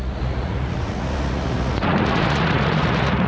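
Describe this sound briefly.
Wind rushing over a helmet camera's microphone during parachute canopy flight.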